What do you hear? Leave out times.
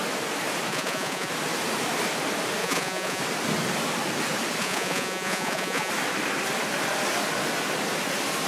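Steady wash of splashing from swimmers racing in an indoor pool, blurred by the echo of the pool hall, with faint distant voices.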